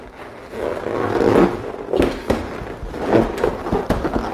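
Inflated latex balloons rubbing and squeaking against one another as a cluster is twisted onto a balloon column, with several sharp clicks among the rustling.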